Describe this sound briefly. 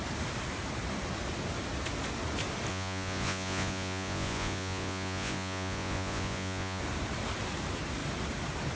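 The Tanaro river in flood, fast brown water rushing over the streets with a steady, unbroken rushing noise.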